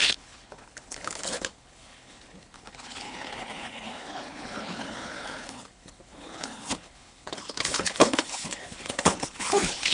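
Clear packing tape being peeled off a cardboard box: short crackly rips at first, then a long steady tearing hiss as a strip is pulled slowly across the top. From about two-thirds of the way in, the cardboard flaps are opened and the plastic wrapping inside rustles and crackles in quick sharp bursts.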